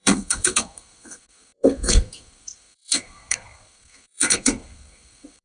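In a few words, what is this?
distributor cap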